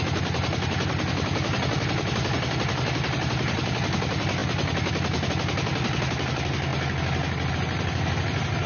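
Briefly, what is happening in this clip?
Band sawmill blade cutting lengthwise through a large teak log: a loud, steady machine noise with a rapid rattle.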